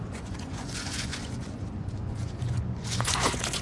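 Paper sandwich wrapper crinkling and a sandwich being bitten and eaten, in two short bursts: about a second in and around three seconds in.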